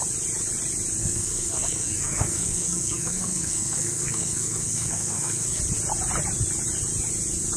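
Small water splashes and trickles at the side of a small outrigger boat, over a steady hiss and low rumble of wind and sea; the splashing grows a little louder near the end.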